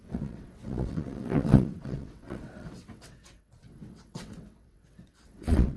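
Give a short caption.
Irregular knocks and bumps of things being handled and set down, with rubbing in between.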